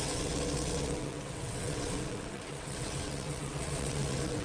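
Lifted Chevrolet Silverado 2500HD pickup's engine running as the truck pulls forward slowly, a little louder in the first second, then settling.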